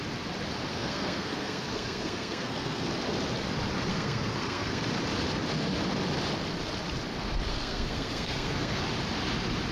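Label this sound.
ocean waves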